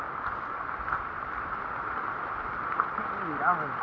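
Heavy rain falling steadily on leaves and ground, mixed with the rushing of a swollen, muddy river.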